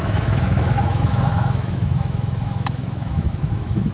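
Steady low rumble of wind buffeting the microphone, with a single sharp click about three seconds in.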